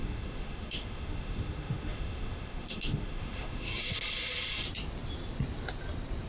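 Scattered, sharp computer clicks from a mouse and keyboard while a presentation problem is being sorted out, with a second-long burst of hiss about three and a half seconds in.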